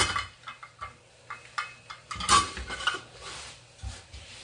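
Stainless steel measuring cup knocking and scraping against a cutting board as shredded beets are scooped and packed into it by hand: a series of short, irregular knocks, loudest right at the start and again about halfway through.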